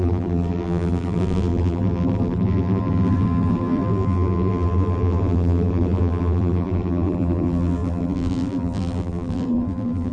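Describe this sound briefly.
Dennis Trident 2 double-decker bus heard from inside the saloon.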